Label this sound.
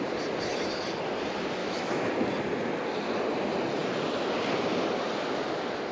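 surf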